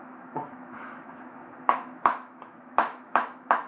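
A tin of Copenhagen Wintergreen moist snuff being packed by tapping its lid with a finger (a top pack). After a softer tap or two, sharp taps begin about two seconds in and come about three a second.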